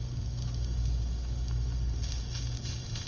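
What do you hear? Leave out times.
Metal tweezers click and tap against a tiny stainless-steel bowl as spinach namul is tossed.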